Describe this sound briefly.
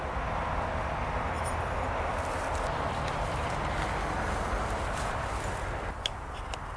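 Steady outdoor background noise with a low rumble, like wind on the microphone and distant traffic.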